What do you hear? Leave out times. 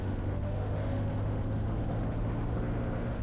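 Motorcycle riding in slow city traffic: road and wind noise with surrounding traffic and the bike's engine low underneath.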